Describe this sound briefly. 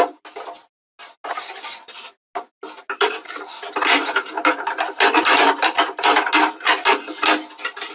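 Workshop handling noise: metal bar clamps clattering and being set onto glued boards, with wooden parts knocked and slid on the workbench.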